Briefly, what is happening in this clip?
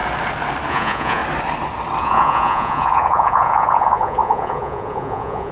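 A bundle of three lit sparklers hissing as they burn.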